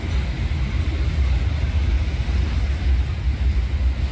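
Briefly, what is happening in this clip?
Freight train's hopper cars rolling past: a steady low rumble of steel wheels on rail.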